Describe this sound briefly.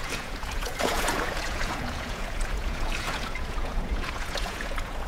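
Lake water sloshing and trickling.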